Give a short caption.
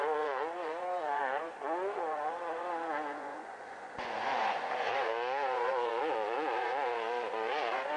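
Dirt bike engines revving as they climb a steep hill, the pitch rising and falling over and over as the throttle is worked.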